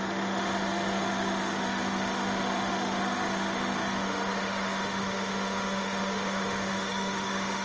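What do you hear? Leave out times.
Tribometer's electric drive motor running with a steady hum and hiss.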